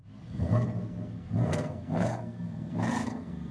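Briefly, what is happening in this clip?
2018 Ford F-150's 5.0 V8 through a Flowmaster true dual exhaust with 4-inch dual-wall tips, revved again and again, heard at the tailpipe.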